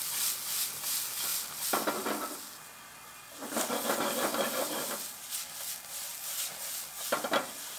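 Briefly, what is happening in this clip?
Bean sprouts stir-frying in a wok over a high gas flame: a loud sizzle that swells and falls in surges as the wok is tossed, with sharp clanks of metal now and then.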